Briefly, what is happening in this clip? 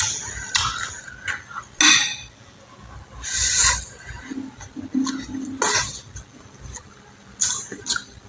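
Close-up eating sounds: irregular crisp crunches and chewing as green mango and food are bitten, with sharp clicks of chopsticks against a plate.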